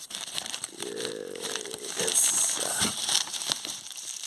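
Bubble wrap and plastic packaging crinkling and rustling as hands rummage through a cardboard box, loudest about halfway through. There is a brief hum about a second in.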